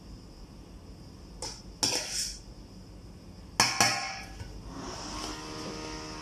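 Metal serving spoon clinking and scraping against a stainless steel pot while scooping rice, with sharp clinks about two and four seconds in.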